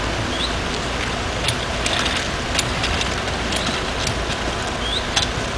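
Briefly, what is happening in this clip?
Steady outdoor background hiss.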